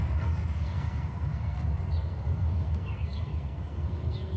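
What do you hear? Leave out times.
Low rumble of a coal train's loaded hopper wagons running away down the line, fading slowly as the tail of the train passes, with birds chirping briefly over it.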